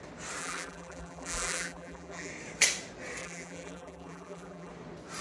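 Close, noisy breaths through the nose, coming roughly once a second, with one sharp click about two and a half seconds in as the Elmo toy's plastic battery door is worked open.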